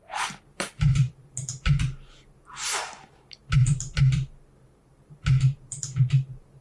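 Computer keyboard keys and mouse buttons clicking in short, irregular taps, often in quick pairs, as shortcuts are pressed and the timeline is worked. Two brief soft hissing sounds fall in between.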